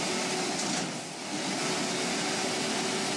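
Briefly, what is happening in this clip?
Front-loader garbage truck's diesel engine revving to drive the hydraulic lift arms as they raise a steel dumpster over the cab and tip it, with loud metal bangs and clanks from the container as it empties into the hopper.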